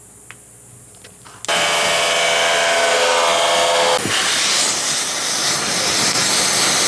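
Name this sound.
cutting torch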